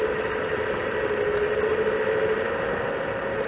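Hydraulic pump of a Wedico CAT 345D LME RC excavator running with a steady whine, dipping slightly in pitch about halfway through and then recovering as the arm and bucket are worked.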